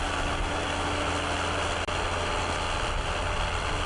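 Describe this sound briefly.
A John Deere tractor's diesel engine runs steadily under load as it pulls a disc harrow through dry soil.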